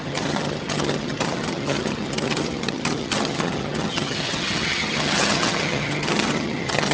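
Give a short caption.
Mascletà: strings of firecrackers going off in rapid bangs.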